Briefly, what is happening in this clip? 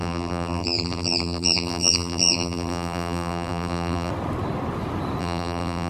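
Juvenile Japanese sparrowhawk calling.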